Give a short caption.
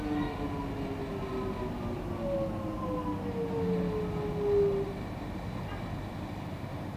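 X'Trapolis electric train heard from inside its front carriage, slowing into a station: the traction motor whine falls steadily in pitch over a low rumble of the wheels on the track.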